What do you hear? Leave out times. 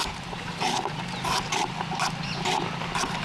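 Large kitchen knife chopping carrots on a wooden cutting board: irregular sharp knocks of the blade going through and striking the board.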